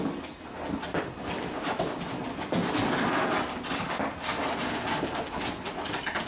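Five-week-old golden retriever puppies making soft little whimpers and coos, among scattered light knocks and taps.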